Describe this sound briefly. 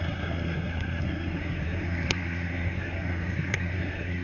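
A motor vehicle's engine running steadily at low revs, with a few short sharp clicks.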